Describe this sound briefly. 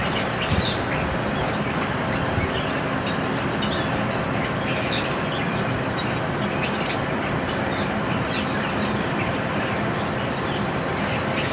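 Small birds chirping in short, scattered calls, over a steady background hum.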